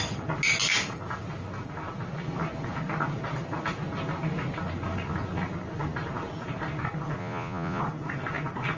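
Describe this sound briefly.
Metal spoon and fork clinking and scraping against a ceramic bowl while eating, as scattered sharp clinks.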